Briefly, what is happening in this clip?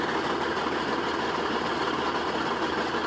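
T-55 tank's V12 diesel engine idling steadily after start-up.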